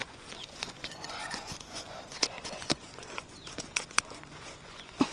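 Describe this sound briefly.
A knife blade digging and scraping in dry soil around a cassava root, with irregular sharp scratches and clicks as it strikes earth and roots, and loose soil crumbling.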